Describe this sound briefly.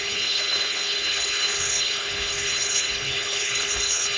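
Electric manicure drill running with a fine pointed bit, a steady whine, as it cleans dried cuticle from the nail folds, with light rubbing of the bit on the skin. Under it the fan of a manicure dust collector runs with an even hum.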